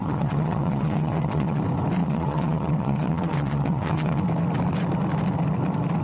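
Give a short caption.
Steady rush of wind and tyre noise from a road bike descending at speed, with a constant low rumble.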